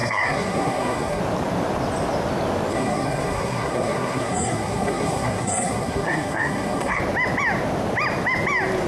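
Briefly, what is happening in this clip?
Male California quail giving contact calls: quick series of short, arched notes in two bouts.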